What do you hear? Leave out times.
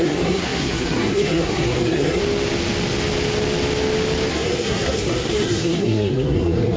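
Big-turbo drag car engine running on a chassis dyno.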